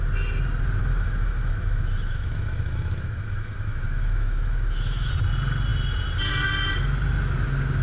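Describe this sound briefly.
A motorcycle running along a road, its engine mixed with wind noise on the microphone.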